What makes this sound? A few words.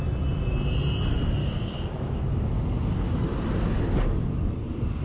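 motorcycle riding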